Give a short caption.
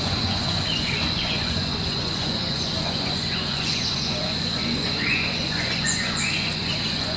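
Steady, high-pitched drone of a forest insect chorus, with scattered short, faint chirps over it and a low steady hum beneath.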